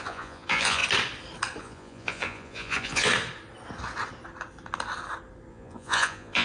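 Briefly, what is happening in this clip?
Plastic checkers of a giant four-in-a-row game clacking as they drop into the board's slots and are handled on a stone countertop: an irregular string of sharp clicks and knocks, some in quick clusters.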